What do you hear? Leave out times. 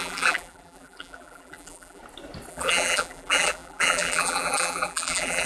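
Water bubbling through a glass dab rig as it is pulled on in two draws.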